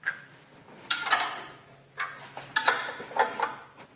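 Steel clamping parts (a wide flat bar, step blocks and toe clamps) clinking and knocking against the milling machine's table as they are set in place: several sharp metallic clicks and knocks with short ringing.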